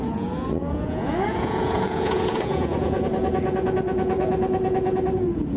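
Several motorcycle engines revving at walking pace, their pitch rising and falling. About three seconds in, one engine is held at steady high revs for a couple of seconds, then drops and is revved up again near the end.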